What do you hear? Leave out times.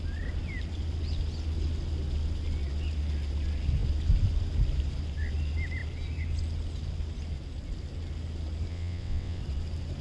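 Low, steady wind rumble on the microphone, with scattered short bird chirps.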